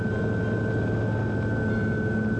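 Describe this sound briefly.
Electric motor and propeller of a Dynam Sukhoi SU-26M radio-controlled aerobatic plane in flight, heard from a camera on the airframe: a steady high whine over a dense rushing drone.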